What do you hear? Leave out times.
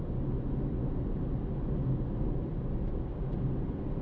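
Steady engine drone and road noise of a car cruising at a constant speed.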